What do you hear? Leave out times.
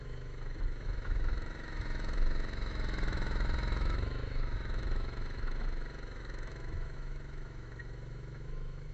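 Avant 218 compact loader's engine running under load as the machine drives up and works its bucket into a dirt pile.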